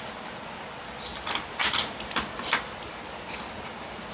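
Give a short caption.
Scattered light clicks and taps of small plastic parts and wires being handled as a 1/28 scale RC car chassis is taken apart by hand.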